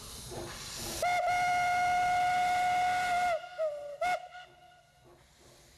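Narrow-gauge steam locomotive's whistle: one long steady blast of about two seconds, then a short toot, over hissing steam escaping near the cylinders.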